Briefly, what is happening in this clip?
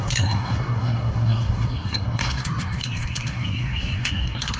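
Scattered small metallic clicks and clinks of a steel pick tapping and scraping on the metal rings and pin inside a Ford F-150's automatic 4x4 front locking hub, a few of them ringing briefly. A steady low hum runs underneath.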